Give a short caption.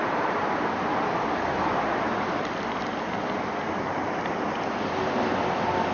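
Docklands Light Railway train approaching along the elevated track into the station: a steady rushing rumble of wheels on rail that grows slightly louder.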